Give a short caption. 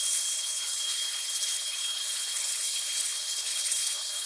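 Aerosol spray can hissing in spurts as brown primer is sprayed onto a steel car-jack base plate.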